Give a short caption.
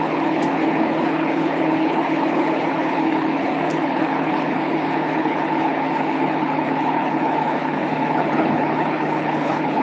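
Inside a JR Kyushu 103 series electric commuter car, motor car MoHa 102-1514: a steady drone of the train's equipment and running noise, with several humming tones that hold one pitch and never rise or fall, and a couple of faint ticks.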